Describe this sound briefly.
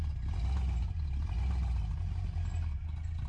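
Lifted 4x4 truck's engine running at low speed under load as it crawls over a rocky ledge.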